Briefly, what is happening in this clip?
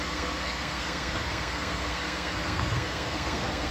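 Steady hiss and hum of equipment and ventilation in a ship's ROV control room, heard through the open audio feed, with a few faint steady tones and occasional small ticks.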